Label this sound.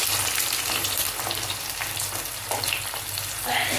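frying pan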